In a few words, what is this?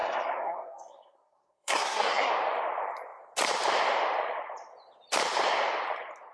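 pistol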